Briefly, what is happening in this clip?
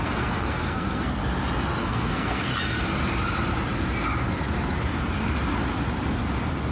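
Freight train cars rolling slowly past, a steady low rumble.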